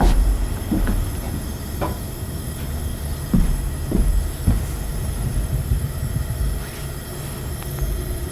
E Prentiss St, Iowa City, IA, USA - Midnight Walkers of the Quiet East Side
This recording was set on a front porch of a house in Iowa City on the queiter part of town at midnight. It captures some late-night people out and about in the city of Iowa City.